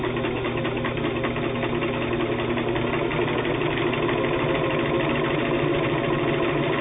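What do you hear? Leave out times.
Singer 328K all-steel sewing machine sewing a zigzag stitch: after a few light clicks.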